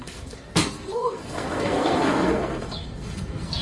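A sliding balcony door being opened: a sharp click about a second in as it is unlatched, then a swelling rush of sound for about a second and a half as the door slides open and outside air comes in.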